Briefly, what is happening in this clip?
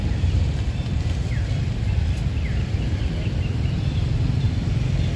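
Outdoor ambience: a steady low rumble with a few faint, short, high chirps of birds scattered through it.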